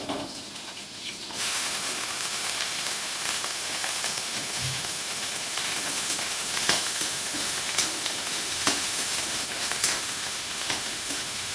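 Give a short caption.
Raw chicken pieces going into hot oil and onions in a metal kadai.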